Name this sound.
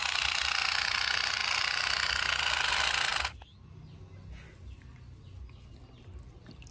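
toy handling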